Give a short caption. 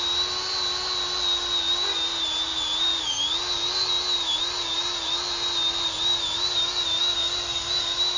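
Angle grinder with an abrasive disc grinding spray-painted graffiti off a concrete wall: a steady high whine that wavers and dips slightly in pitch several times.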